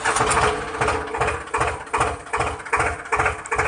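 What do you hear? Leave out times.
Tractor engine idling sound from a toy tractor's sound unit.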